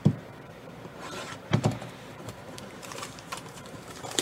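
Fingers handling a cardboard trading-card hobby box, making a few light knocks and taps: one near the start, a quick pair a little under two seconds in, and a short cluster near the end, with faint rustling between.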